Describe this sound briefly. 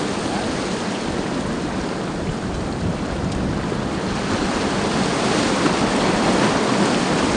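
Surf washing ashore with wind buffeting the microphone.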